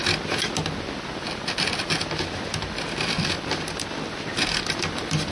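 Craft knife blade cutting through milk-carton card: a faint, irregular run of small scratching clicks as the blade works around the disc.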